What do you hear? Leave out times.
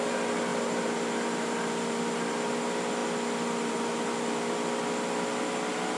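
Steady electrical hum over an even hiss, several faint tones held without change: the background noise of the recording.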